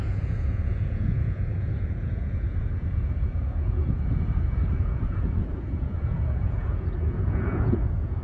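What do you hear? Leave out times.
Airbus A320-214's CFM56 turbofan engines at takeoff power as the airliner climbs away after lift-off.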